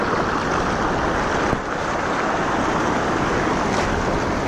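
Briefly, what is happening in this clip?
Ocean whitewater rushing and churning around the microphone as a breaking wave's wash surges over and around a person sitting in the surf: a loud, steady rush of water noise.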